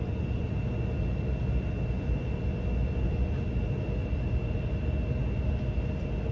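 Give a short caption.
Cabin noise inside an Embraer 175 regional jet rolling on the ground after landing: a steady low rumble from its GE CF34 turbofan engines, with a steady high whine over it.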